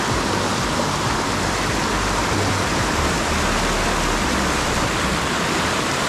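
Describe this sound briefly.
River rapids rushing steadily over rocks: an even, unbroken water noise.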